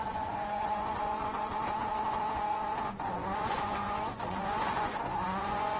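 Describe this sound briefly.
Dodge Dart rally car's engine running hard at high revs, its pitch held high with several brief dips as the driver lifts or shifts, over the hiss of tyres sliding on loose dirt.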